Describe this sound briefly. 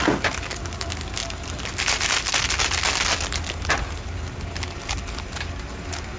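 Irregular crinkling, rustling and clicks of food preparation, with a few short bursts of hiss, over a steady low hum.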